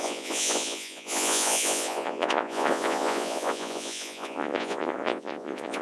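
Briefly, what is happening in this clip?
Wind blowing outdoors, surging and easing.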